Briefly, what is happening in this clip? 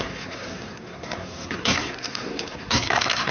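Irregular sharp clacks and snaps, about six of them at uneven intervals, as hard objects are knocked or broken.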